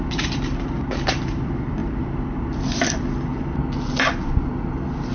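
Chef's knife slicing Brussels sprouts on an end-grain wooden cutting board: four separate cuts, each a sharp knock of the blade on the board, spaced about a second apart.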